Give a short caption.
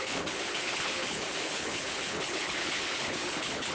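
Drums beaten hard with sticks, a continuous loud din of sharp cracking beats that overloads the recording.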